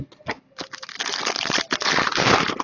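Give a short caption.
Foil trading-card pack wrappers being torn open and crinkled by hand.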